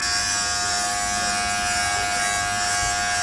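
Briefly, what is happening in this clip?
Philips Norelco Multigroom 7000 electric trimmer running with a steady buzz as it shaves short hair off a man's scalp.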